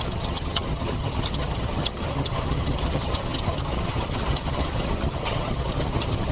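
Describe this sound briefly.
Svedala mobile rock crusher running at close range, its screen and conveyor carrying crushed stone with a steady, dense rattle.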